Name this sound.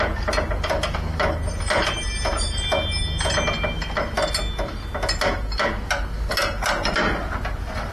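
hand tools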